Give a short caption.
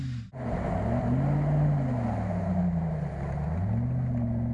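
Off-road 4x4 SUV engine revving up and down repeatedly as it drives its wheels through deep mud, over a loud rushing noise of spinning tyres and mud spray. The sound breaks off abruptly a few times.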